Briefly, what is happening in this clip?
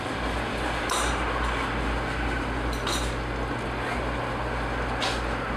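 A steady low hum with four short, sharp clinks spread through it.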